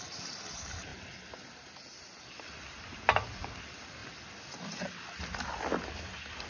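A few faint clinks and scrapes of a metal spoon against an aluminium pan of chicken, with a sharper click a little after the middle, over a low steady hiss.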